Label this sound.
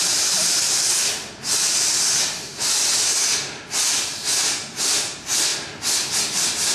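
choir hissing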